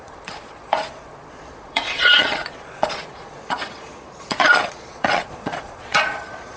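A metal tool scraping and clanking around the inside of a Weber charcoal kettle's steel bowl, working ash and leftover coal back and forth so the ash sifts down through the bottom vents. The scrapes and knocks come irregularly, a few of them with a brief ringing from the bowl.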